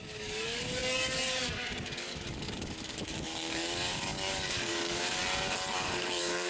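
Snowmobile engine running hard as the sled is ridden across grass, cutting in abruptly; its pitch rises, dips about one and a half seconds in, then holds fairly steady with small rises and falls as the throttle changes.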